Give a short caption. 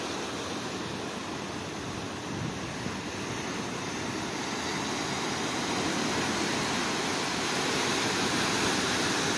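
Big ocean waves breaking and washing against a rock jetty.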